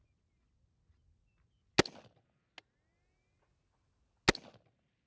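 Two rifle shots from a Robinson Armament XCR-L in 5.56 firing 55-grain .223 ball, about two and a half seconds apart, each a sharp crack with a short echoing tail. A short click comes less than a second after the first shot. The first shot misses and the second hits the prairie dog.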